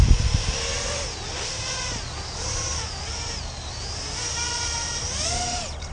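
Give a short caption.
Small 210-size FPV quadcopter's brushless motors and propellers whining, the pitch rising and falling as the throttle changes.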